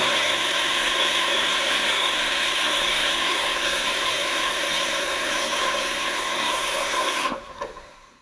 scissor lifts machines up down hydraulic movements2
recorded with Sony PCM-D50, Tascam DAP1 DAT with AT835 stereo mic, or Zoom H2
lifts, movements, hydraulic, down, scissor, machines, up